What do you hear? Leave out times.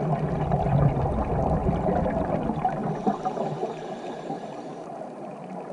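Underwater scuba-diving sound.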